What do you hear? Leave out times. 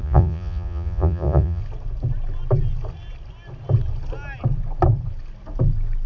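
Outrigger canoe being paddled at race pace.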